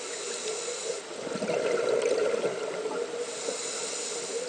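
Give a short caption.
Scuba breathing through a regulator heard underwater.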